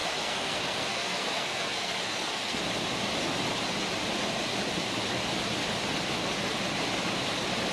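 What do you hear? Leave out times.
Fast, high river water rushing over a submerged dam wall: a steady, unbroken rush of white water.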